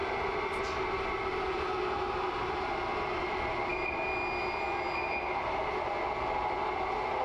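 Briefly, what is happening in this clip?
Cabin noise of an MTR Kinki Sharyo–Kawasaki train running through a tunnel: a loud, steady rumble of wheels on rail and traction equipment.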